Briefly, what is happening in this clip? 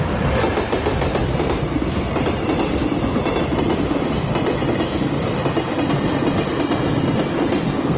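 Electric freight locomotive and a long string of container wagons passing close by, the wheels clattering over the rail joints.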